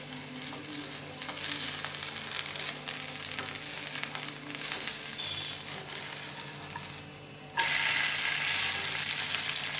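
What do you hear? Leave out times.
Rava uttapam frying in oil in a nonstick pan, a steady sizzle.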